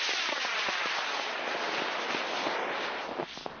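A high-power rocket's J275 solid motor burning at liftoff: a loud, continuous rushing hiss whose tone sweeps downward as the rocket climbs away, fading and cutting out about three and a half seconds in.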